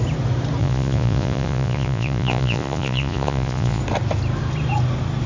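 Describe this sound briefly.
Muscovy ducks and a duckling calling softly.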